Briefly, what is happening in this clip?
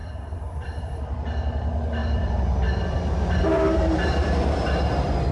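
Diesel passenger train arriving at a station platform.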